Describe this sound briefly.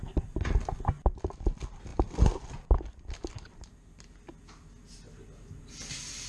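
Close knocking and rubbing of the camera being handled and set down on a counter, with many sharp thumps.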